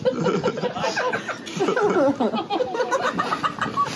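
Men chuckling and laughing, with some indistinct talk.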